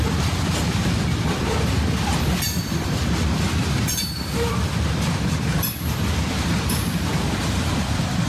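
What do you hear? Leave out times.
Freight train cars rolling past close by: a steady rumble with frequent clacks of the wheels over the rail joints.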